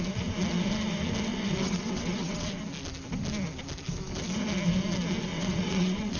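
Fly buzzing: one steady buzz that keeps wavering up and down in pitch, with light crackling over it.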